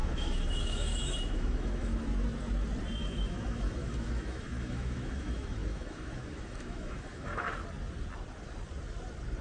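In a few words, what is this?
traffic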